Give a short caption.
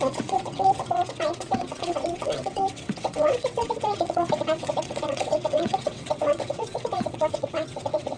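A wad of naira banknotes being counted by hand, note after note flicked and peeled off the stack in a steady run of crisp paper rustles and small crackles.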